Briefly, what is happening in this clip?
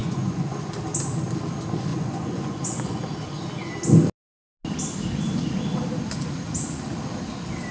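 Birdsong.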